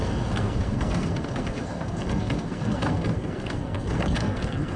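Cycle rickshaw clicking and rattling as it is pedalled along, with irregular sharp knocks from its chain and frame over a low rumble.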